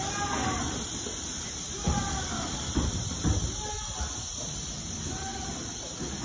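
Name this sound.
human voice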